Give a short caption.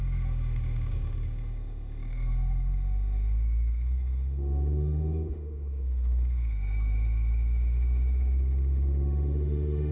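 Audi 80 Avant's engine and exhaust accelerating on the road, revs rising through the gears several times with drops at the shifts, while a novelty 'turbo' whistle clamped on the tailpipe adds a high steady whistle that comes in on the throttle.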